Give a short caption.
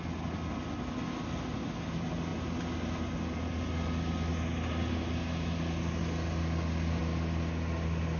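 Kubota combine harvester's diesel engine and threshing machinery running steadily while cutting rice.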